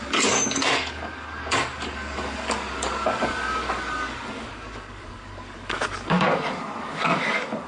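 Clicks and knocks of a miter saw's hold-down clamp being set and a wooden board being handled against the saw's fence, over a low steady hum. The saw blade is not cutting.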